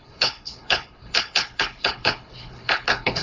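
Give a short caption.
Typing on a computer keyboard.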